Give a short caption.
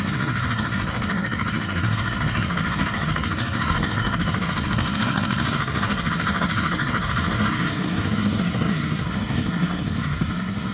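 Two-wheel hand tractor's single-cylinder diesel engine running steadily under load as it ploughs a flooded rice paddy, with a rapid, even chugging.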